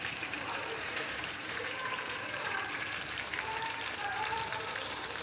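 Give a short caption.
Small minced-meat kebabs deep-frying in a wok of hot oil: a steady, dense sizzle and crackle of bubbling oil.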